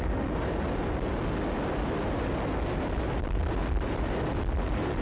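Steady, loud roar of a military transport plane's engines and rushing air, heard from inside the cabin.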